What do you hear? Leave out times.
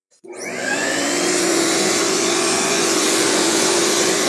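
Carpet Pro commercial upright vacuum cleaner starting up after a short click.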